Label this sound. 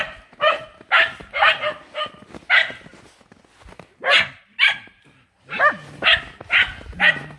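dog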